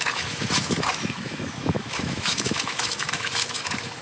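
Wet, soapy clothes scrubbed together by hand in a plastic basin of water: irregular rubbing and squelching strokes, a few a second.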